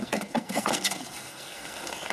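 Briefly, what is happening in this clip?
Metal air cleaner lid being taken off a carburetor and handled.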